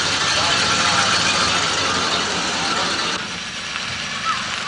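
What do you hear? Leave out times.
An old sedan's engine running as the car drives, with a steady hiss behind it.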